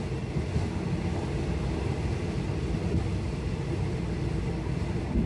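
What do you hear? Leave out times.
A train running along metre-gauge track, heard from the rear of the last carriage: a steady rumble of wheels on rail, with a few sharper clacks now and then.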